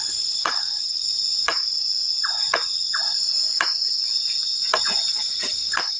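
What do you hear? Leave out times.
Night insects, mostly crickets, keep up a steady high-pitched trilling.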